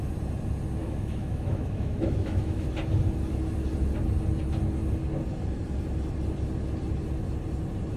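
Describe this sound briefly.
Excavator's diesel engine and hydraulics running under load, heard from inside the cab.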